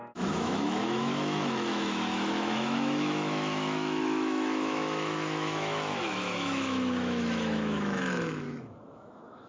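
Car engine revving hard during a burnout, its pitch climbing and falling several times over the steady hiss of spinning tyres; the noise dies down near the end.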